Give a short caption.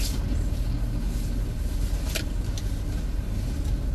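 Low, steady rumble of a car creeping along in slow traffic, heard from inside the cabin.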